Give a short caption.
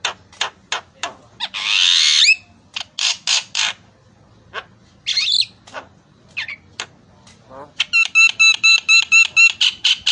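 Javan myna (jalak kebo) calling through its learned repertoire.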